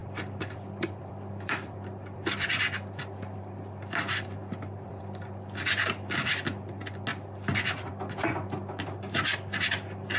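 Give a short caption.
Kitchen knife cutting raw beef into cubes on a wooden cutting board: irregular sharp taps of the blade on the board over a faint steady hum.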